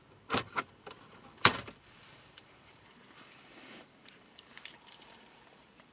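A car's plastic glove box lid being pushed shut: a couple of clicks, then a louder latching clack about one and a half seconds in, followed by a few faint taps.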